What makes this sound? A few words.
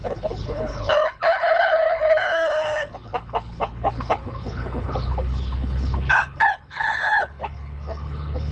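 rooster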